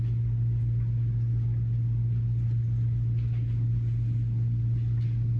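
Loud, steady low machine hum that does not change, with a few faint light ticks over it.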